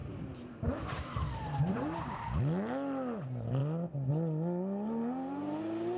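Porsche 911 GT3 rally car's flat-six engine taken through a tarmac corner at racing speed: the engine note dips and swells as the car slides through the bend with tyres squealing, then climbs steadily in pitch as it accelerates away.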